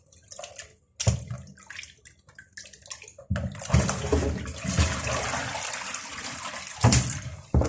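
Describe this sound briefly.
Kitchen tap running into a plastic basin while hands rub and splash fish in the water to rinse off lemon juice.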